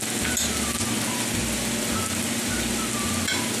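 Potatoes and onions frying in oil in a cast iron skillet: a steady sizzling hiss, with a few sharp clicks.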